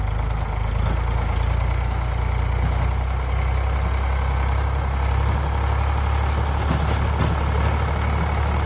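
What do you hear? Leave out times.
Eicher 548 tractor's diesel engine running steadily under load, driving a rotavator that churns through the soil.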